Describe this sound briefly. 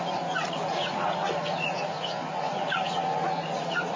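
Domestic chickens clucking, with many short high calls scattered throughout.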